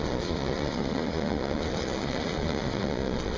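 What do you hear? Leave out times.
A diesel locomotive passes close by.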